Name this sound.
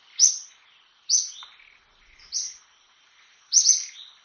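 bird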